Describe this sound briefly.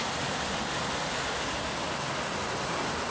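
Steady rushing of a mountain stream at a ford, an even wash of water noise.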